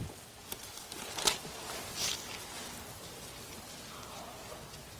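Bible pages rustling as they are turned, with scattered soft clicks and rustles and one low soft thump a little under half a second in.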